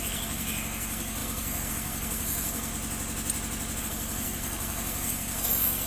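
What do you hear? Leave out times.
A steady low mechanical hum, like an engine or motor running unseen, with faint bird chirps here and there.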